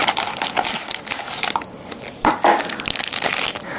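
Clear plastic packaging crinkling and rustling as a knife is unwrapped from it and pulled out of a small cardboard box, with one sharp click about two and a half seconds in.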